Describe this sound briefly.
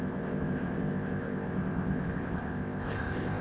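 Bolliger & Mabillard floorless roller coaster train rolling along its steel track through the final brake run, a steady rumble with a faint whine from the wheels.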